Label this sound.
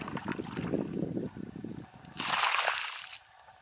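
pouring water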